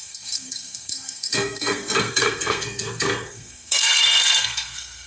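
Metal slotted spoon scraping and clinking against a kadhai while fried nimki are lifted out of the hot oil, with a brief loud noisy burst about four seconds in.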